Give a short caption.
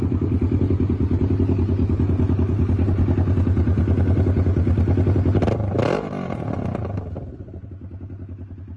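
Kawasaki Ninja 650's parallel-twin engine idling steadily with an even pulsing beat.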